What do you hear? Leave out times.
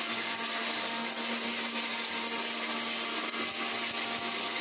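Bajaj electric mixer grinder running at speed, grinding whole garam masala in its steel jar: a steady, loud motor whine with grinding noise.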